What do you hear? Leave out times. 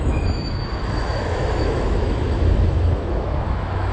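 Road traffic heard from a moving bicycle, with a city bus running alongside, over a steady low rumble of wind on the camera's microphone.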